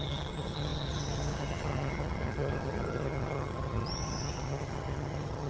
from/behind window, Mladinska, Maribor, Slovenia - tinwhistler and pigeons